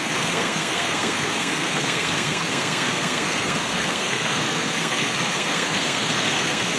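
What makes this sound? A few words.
stream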